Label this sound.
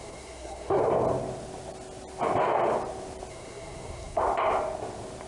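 sheet metal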